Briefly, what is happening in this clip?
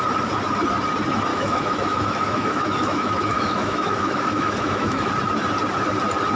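Steady hiss of background noise with a constant high-pitched whine over it.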